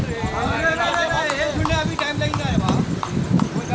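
Cricket players' voices calling out on the field, with several sharp clicks in the second half.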